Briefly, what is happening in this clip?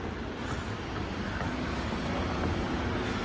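Escalator running: a steady low mechanical hum that grows gradually louder as the ride nears the top.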